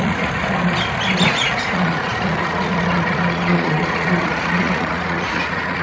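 A motor or engine running steadily, a dense rushing noise over a low, slightly wavering hum. It cuts off abruptly near the end, leaving faint bird chirps.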